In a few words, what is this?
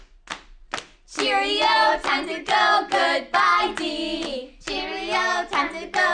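clapping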